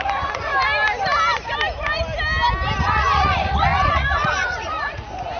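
Several spectators and young players shouting and calling out at once, many raised voices overlapping, as play runs toward the goal.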